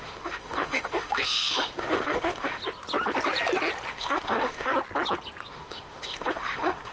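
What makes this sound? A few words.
ducks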